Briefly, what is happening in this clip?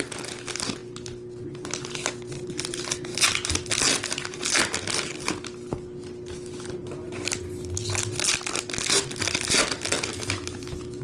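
Baseball card pack wrappers being torn open and crinkled by hand, in irregular bursts on and off, over a steady hum.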